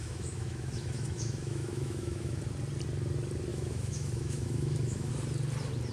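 Steady low engine hum, like a motor running nearby. Faint crackles of dry leaves, from a macaque walking over leaf litter, come near the end.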